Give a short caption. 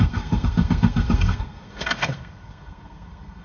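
Volvo XC90 2.5T turbocharged five-cylinder engine on a fast cold idle of about 1500 rpm just after a −30 °C cold start, heard from the cabin.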